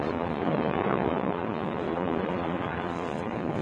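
Helicopter in flight overhead: a steady rushing drone of rotor and engine, with wind buffeting the microphone.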